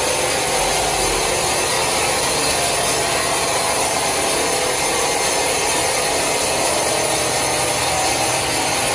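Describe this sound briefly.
Large horizontal band sawmill cutting lengthwise through a big log: the blade makes a steady rasping hiss in the wood over the running saw drive.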